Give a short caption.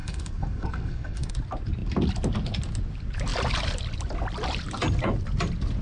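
Steady low wind rumble on a small fishing boat, broken by a string of irregular knocks and rattles.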